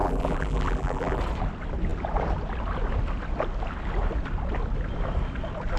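Wind buffeting the microphone over fast-running tidal water, a steady rumbling wash with a few small clicks and knocks, the loudest near the end.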